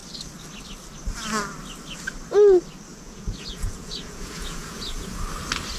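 Scattered short, high chirps of small birds or insects, with one short, louder animal call that rises and falls about two and a half seconds in.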